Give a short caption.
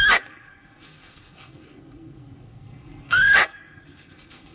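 Barking deer (muntjac) calls used as a hunting lure.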